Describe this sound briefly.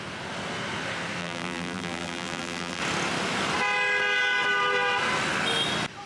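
City street ambience of passing motorbike and car traffic, joined across several shots.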